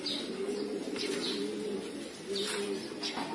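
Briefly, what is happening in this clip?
A flock of domestic pigeons cooing continuously, many voices overlapping, with scattered short sharp clicks.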